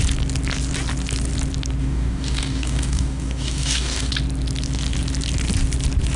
Wet Flesh & Blood Squeeze
Foley recording of wet flesh being squeezed, more subtle than my other flesh squeeze clips.